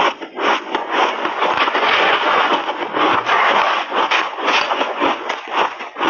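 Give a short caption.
Mouthfuls of refrozen pink shaved ice being chewed, a dense, continuous run of crunches and crackles, with a spoon digging into the ice in the container.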